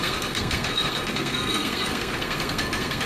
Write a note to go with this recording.
Overhead belt conveyor transporting sintered iron ore from Arcelor's Ougrée sintering plant to the blast furnace in Seraing. The noise of this conveyor used to be one of the most characteristic features in the area and has even been immortalised in the soundtracks of several films by the Frères Dardenne. Binaural recording. Zoom H2 with OKM ear mics.